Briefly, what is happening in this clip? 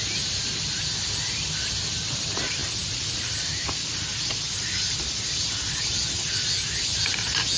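Steady high hiss.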